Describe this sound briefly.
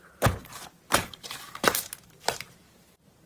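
Slime being squished, pressed and stretched by hand, making dense runs of sticky pops, clicks and crackles with short pauses between them. Several slimes are worked in turn, from a glossy blue one to a clear red one to a pink fluffy one, and the sound changes abruptly at each switch.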